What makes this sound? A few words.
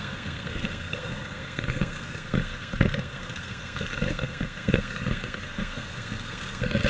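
motorcycle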